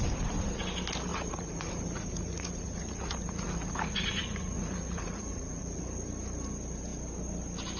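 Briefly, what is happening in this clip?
Insects shrilling in a steady, unbroken high drone, the constant background of a tropical swamp forest, broken by a few sharp snaps and rustles.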